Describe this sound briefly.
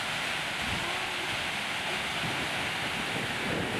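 A flash flood of muddy water laden with hail rushes past in a steady roar.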